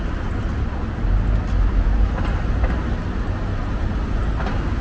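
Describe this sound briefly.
City street traffic: a steady low rumble of passing vehicles.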